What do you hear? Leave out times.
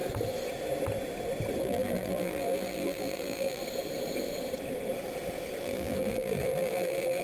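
Scuba regulator exhaust bubbles gurgling underwater, picked up through an underwater camera, with a few faint clicks.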